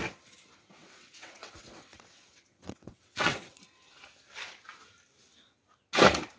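Metal shovel digging into dry, stony earth: three scoops about three seconds apart, each a short gritty scrape, the last the loudest.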